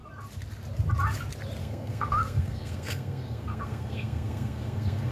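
Chickens clucking, a few short calls spread over several seconds, over a low steady hum.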